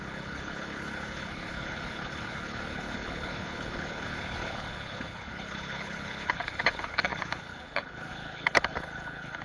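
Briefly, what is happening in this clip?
Go-kart engine running continuously at speed, its pitch rising and falling with throttle.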